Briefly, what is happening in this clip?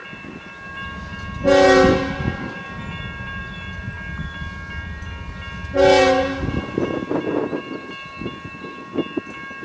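Kansas City Southern freight train running by.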